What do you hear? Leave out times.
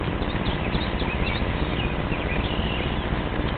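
A cat chewing and tearing at a rabbit carcass, soft wet chewing over a steady outdoor background hiss.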